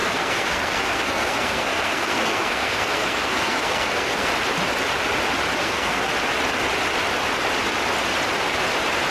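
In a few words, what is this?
background noise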